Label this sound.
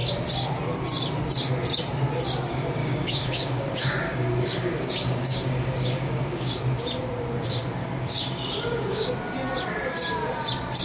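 sparrow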